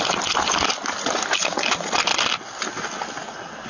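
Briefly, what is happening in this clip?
Scuffle noise from people struggling close to the microphone: clothing and gear rustling and knocking.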